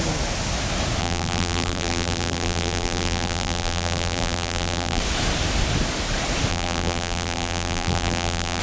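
Suuçuran waterfall in heavy flow: a steady, loud rushing of falling water. Near the end a loud steady tone with overtones suddenly cuts in over it.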